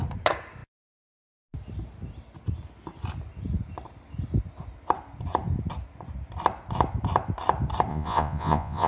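Kitchen knife slicing an onion on a wooden chopping board, the blade knocking on the board in a quick, even run of about four cuts a second through the second half.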